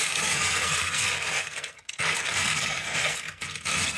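Freshly rinsed clay pebbles (expanded clay balls) rattling and clattering as a hand rakes and spreads them across the bottom of a glass tank, with a short break about two seconds in.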